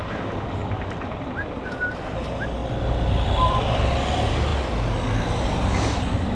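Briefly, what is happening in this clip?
Wind and road rumble from riding a bicycle, mixed with passing car traffic.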